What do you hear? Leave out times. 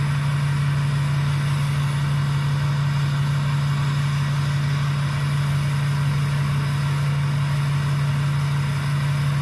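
2006 GMC pickup's LBZ Duramax 6.6-litre V8 turbodiesel idling steadily, heard at the exhaust tip, still running cold shortly after a cold start.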